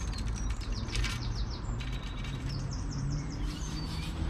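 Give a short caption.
Small songbirds chirping and singing in short, quick phrases over a steady low background rumble.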